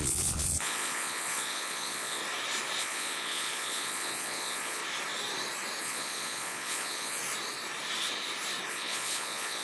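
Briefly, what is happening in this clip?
Aerosol spray-paint can sprayed in many short hissing bursts.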